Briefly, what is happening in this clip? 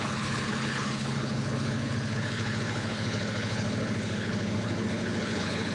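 Conrail diesel freight locomotives running past with a steady engine rumble under a loud rush of train and wheel noise.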